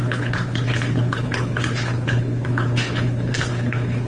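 Metal spoon stirring powdered peanut butter and oat milk in a small plastic container: quick, irregular light clicks and scrapes, several a second.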